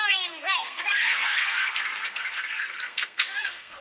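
People laughing and chattering, with short chuckles rising and falling in pitch.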